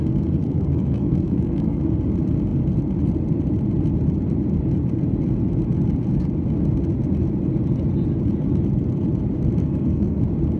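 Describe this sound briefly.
Cabin noise of a Boeing 737-900 in flight, heard from a window seat over the wing: a steady, low rush of its CFM56 turbofan engines and the airflow along the fuselage.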